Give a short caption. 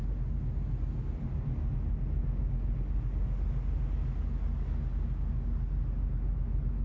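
A ferry's engines droning steadily with several low humming tones, mixed with the rush of sea water and wind buffeting the microphone on the open deck.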